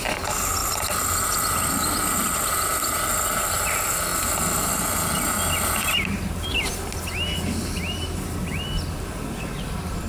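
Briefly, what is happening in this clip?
Black Rock hens clucking in quick runs of notes.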